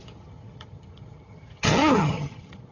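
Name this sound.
power wrench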